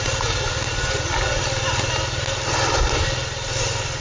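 A low, steady engine-like hum with a fast, even pulse, with a few faint clicks.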